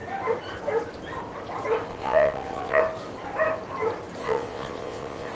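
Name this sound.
dog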